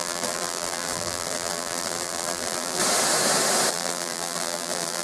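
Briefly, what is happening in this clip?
Steam hissing steadily and evenly from the standing Austerity 0-6-0 saddle tank locomotive No. 71515.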